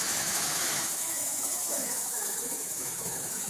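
Toy train running around its track with a steady hiss.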